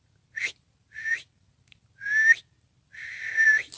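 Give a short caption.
A person whistling to call pets: four short whistled notes, the third rising slightly and the last held longest.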